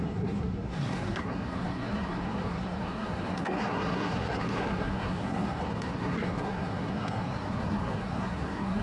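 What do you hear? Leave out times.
Workshop machinery humming steadily, with frequent light metal clicks and a few sharper knocks as a metal lathe's tailstock and chuck are worked by hand with a chuck key.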